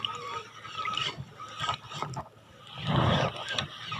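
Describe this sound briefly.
Kastking Royale Legend II spinning reel being cranked to retrieve a lure, a faint steady whine from the turning reel.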